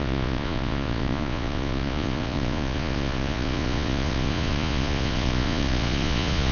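Distant rumble of an approaching freight train's lead GE diesel locomotives, steady and growing slightly louder near the end as the train draws closer.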